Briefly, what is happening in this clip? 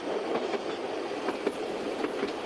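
A 750 mm narrow-gauge steam train running along the line, heard from on board: a steady rolling noise of wheels on rail, with scattered clicks and clatter.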